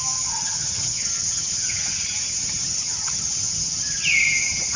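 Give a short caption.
Steady high-pitched outdoor hiss, like a forest insect chorus, with scattered short high chirps and squeaks.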